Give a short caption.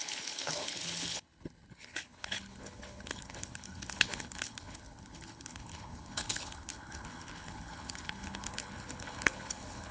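Pork sizzling on a griddle.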